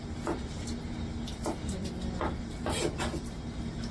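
Kitchen knife chopping green onion on a cutting board: four sharp, separate knocks about a second apart, the last followed by a short clatter.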